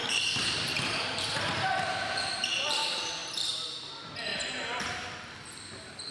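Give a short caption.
Basketball bouncing on a hardwood gym floor during play, with players' voices calling out, all echoing in a large gym.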